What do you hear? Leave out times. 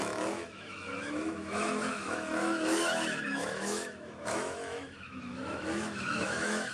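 Cars doing donuts: an engine held at high revs with tyres squealing.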